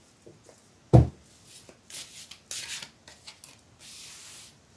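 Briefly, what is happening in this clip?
Tarot cards being shuffled by hand.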